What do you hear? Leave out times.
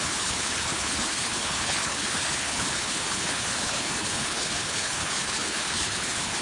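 Waterfall, heard close: water pouring over a rock ledge and crashing onto the rocks below in a steady, unbroken rush.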